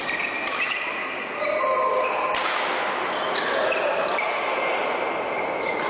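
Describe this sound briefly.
Badminton rally in a large echoing sports hall.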